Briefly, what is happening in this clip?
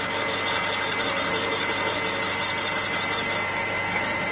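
Metal lathe running steadily with a constant whine while the tool turns the outside diameter of a small cylinder end plate.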